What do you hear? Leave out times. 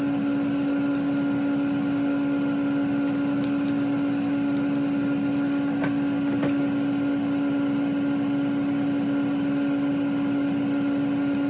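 A steady electrical hum fills the room.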